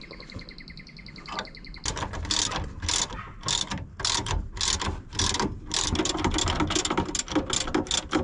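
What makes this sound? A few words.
ratchet wrench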